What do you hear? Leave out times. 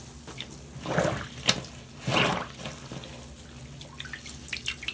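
Water-soaked sponges squeezed and pressed by hand in a sink of water.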